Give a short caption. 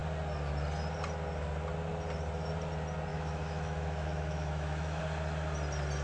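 Heavy earthmoving machine's engine running steadily under load, with a wavering whine and scattered sharp clanks and clicks.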